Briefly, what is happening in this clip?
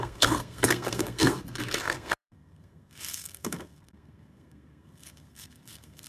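Slime squeezed and pressed by hand: a quick run of sticky popping and crackling squishes.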